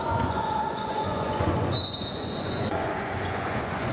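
Indoor basketball game noise: a basketball bouncing on the court and high squeaks of sneakers on the hardwood, over a steady echoing din of the gym.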